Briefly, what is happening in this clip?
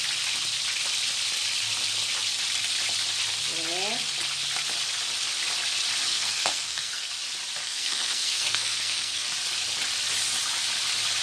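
Yellowfin tuna pieces frying in hot cooking oil in a wok.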